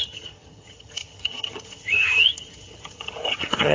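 A person whistling to call a dog: two short rising whistles about two seconds apart. Near the end a louder scuffling noise starts as the dog comes close.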